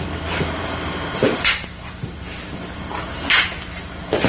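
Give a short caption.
Prop lightsaber poles knocking together in a sparring duel: a string of about a dozen sharp, irregularly spaced clacks over a faint steady low hum.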